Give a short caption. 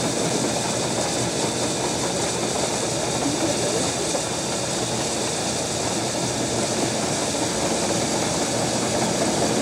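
Narrow gauge steam train running, a loud, steady mix of locomotive and wheel-on-rail noise.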